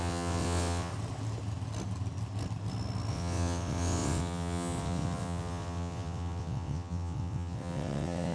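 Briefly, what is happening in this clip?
Big engines of lifted mega trucks on tractor tyres revving up and down hard as they churn through mud. The sound changes abruptly a few times, moving from one truck to the next.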